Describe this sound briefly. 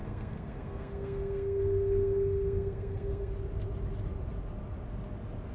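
A guitar case being opened and an electric guitar lifted out.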